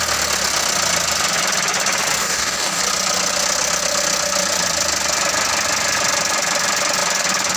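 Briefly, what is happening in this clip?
Mitsubishi Canter 125 truck's diesel engine running steadily. The engine will not hold an idle, which the mechanic says is typically caused by a worn injection-pump plunger.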